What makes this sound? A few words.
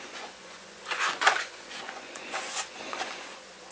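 book page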